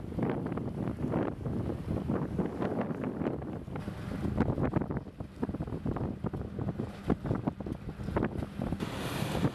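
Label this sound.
wind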